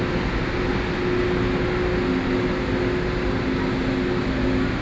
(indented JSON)
{
  "title": "Xizhi Station, New Taipei City, Taiwan - Railway platforms",
  "date": "2012-11-04 07:51:00",
  "latitude": "25.07",
  "longitude": "121.66",
  "altitude": "15",
  "timezone": "Asia/Taipei"
}